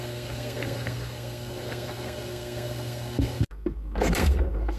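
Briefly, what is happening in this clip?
Pot of kimchi soup boiling on an induction cooktop over the hob's steady hum.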